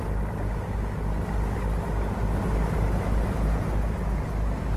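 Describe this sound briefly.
Fishing boat's engines running steadily underway, a deep pulsing drone, with wind and the rush of the wake's water over it.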